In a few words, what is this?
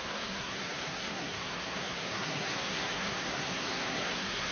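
waterfall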